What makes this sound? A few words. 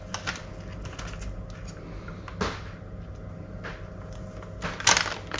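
saucepan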